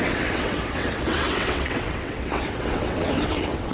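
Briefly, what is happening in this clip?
Skate blades scraping and shuffling on ice with rustling of goalie gear, a few short swells of scraping noise, over a steady low hum.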